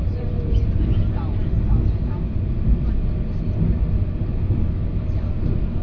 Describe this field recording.
Interior of the train, from Chishang Station to Fuli Station, Binaural recordings, Zoom H4n+ Soundman OKM II